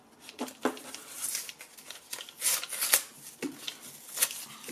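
A plastic-and-cardboard microSD card retail pack being torn and peeled open by hand: irregular crinkling with sharp snaps and clicks, the loudest about three seconds in.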